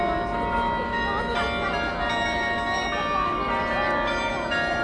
Prague, Czech Republic - zvonkohra / carillon
carillon during a ceremonial switching on of the christmas tree / zvonkohra počas slávnostného rozsvietenia vianočného stromu
26 November 2014, ~16:00